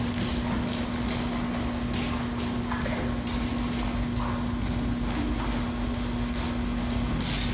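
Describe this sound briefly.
A horse's hooves striking the sand footing of an indoor arena at a trot, a faint run of soft hoofbeats. A steady low hum runs underneath.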